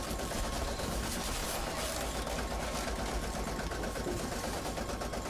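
Plastic packaging bags crinkling and rustling as they are handled, with a sharp knock right at the start.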